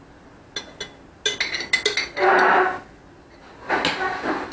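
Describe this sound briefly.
Metal spoon scraping mayonnaise out of a jar and tapping it off into a bowl.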